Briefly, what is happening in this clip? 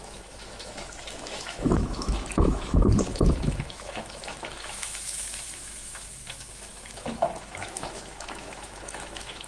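Beef burgers deep frying in hot oil in a mini deep fat fryer, a steady bubbling sizzle full of small crackles and pops.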